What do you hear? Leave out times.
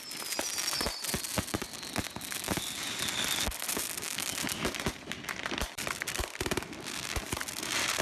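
Consumer fireworks going off.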